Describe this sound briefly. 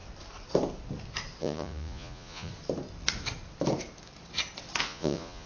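Magnetic hardwood toy blocks (Tegu) being set down on a tabletop and pulled from a stack one after another: about a dozen irregularly spaced wooden knocks and clacks.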